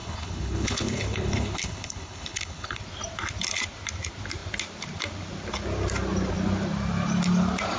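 Scattered small clicks and ticks of a screwdriver tip working a terminal screw on a plastic wall socket, with the plastic socket and back box knocking as they are handled.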